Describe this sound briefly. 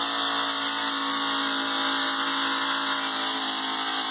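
Truck-pulling truck's engine running flat out at steady high revs.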